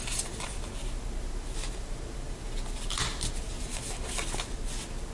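Uno Flip playing cards being flipped through and laid down one by one on a pile: faint rustles and light clicks, with one sharp card snap about two and a half seconds in.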